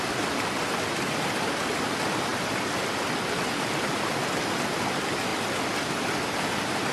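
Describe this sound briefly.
Waterfall pouring into a pool: a steady, unbroken rush of falling and churning water.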